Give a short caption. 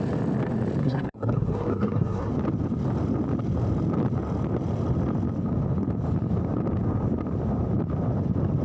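Steady road and engine noise from driving alongside a truck, with wind buffeting the microphone.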